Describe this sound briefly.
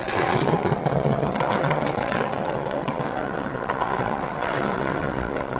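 Skateboard rolling over concrete paving: steady wheel noise with a few scattered clicks.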